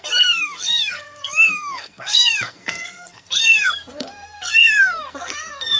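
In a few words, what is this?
kitten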